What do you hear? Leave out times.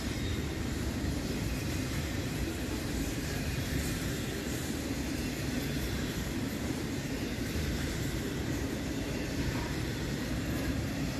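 Double-stack intermodal well cars rolling past at close range: a steady, loud noise of steel wheels on rail, weighted low, with faint clicks from the wheels.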